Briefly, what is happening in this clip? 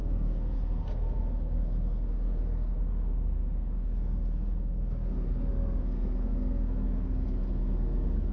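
Heavy truck driving along, a steady low engine drone and road rumble.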